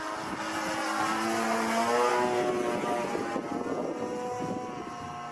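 Radio-controlled Extra 260 model airplane's 26cc two-stroke gasoline engine and propeller running at high throttle in flight. The engine note rises in pitch and grows louder up to about two seconds in, then drops to a lower pitch and eases off as the plane passes.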